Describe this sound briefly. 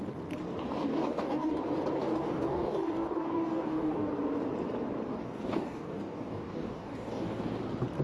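Kaabo Wolf King GT electric scooter being ridden at speed: a steady rush of wind and road noise, with a hum that rises and falls in pitch a few times, and a few sharp clicks.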